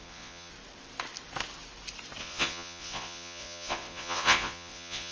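Paper pages of an old 1911 dictionary being leafed through by hand: a string of short, crisp rustles and flicks, the loudest near the end.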